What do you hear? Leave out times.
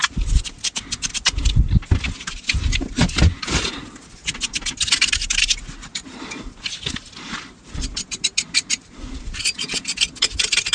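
An old car battery charger's transformer and wires being handled and turned over by hand, making irregular scratching, rubbing and light knocks.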